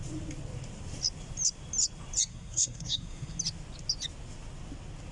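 Bulbul fledgling calling: about nine short, high chirps in quick succession, starting about a second in, with one more just before the end.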